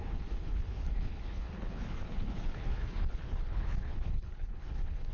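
Wind buffeting the microphone in gusts, over the distant rumble of a taxiing Boeing 737's jet engines, with a faint steady whine that fades in and out.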